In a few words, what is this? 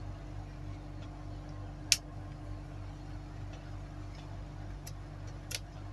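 handling clicks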